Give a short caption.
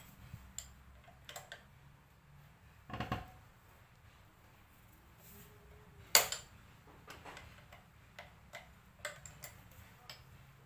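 Scattered metallic clicks and taps as hand tools and front brake caliper parts are handled during a brake pad change.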